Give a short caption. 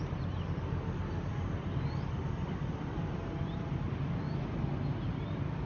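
Radio-controlled North Star model seaplane flying at a distance, its propeller drone faint and wavering in pitch under a steady low rumble, with small birds chirping now and then.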